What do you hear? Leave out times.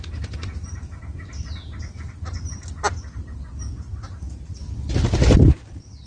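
Small wild birds chirping with short high calls, with scattered wingbeats and taps as they fly to and from a ground feeder.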